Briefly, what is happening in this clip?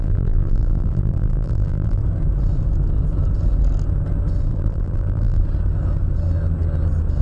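Steady engine and road noise of a car, recorded from inside the cabin by a dashcam.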